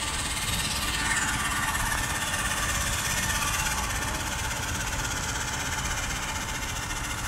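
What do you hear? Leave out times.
Steam traction engines running with a steady mechanical sound.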